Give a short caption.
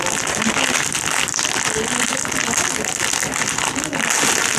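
Plastic fortune-cookie wrapper crinkling and crackling as it is handled and torn open.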